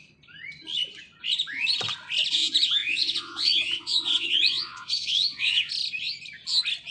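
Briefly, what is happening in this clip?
A flock of birds chirping and squawking.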